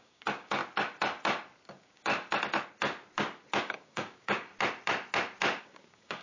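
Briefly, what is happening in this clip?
Wood chisel being struck with a mallet in quick runs of light taps, about nine runs, squaring a corner in walnut.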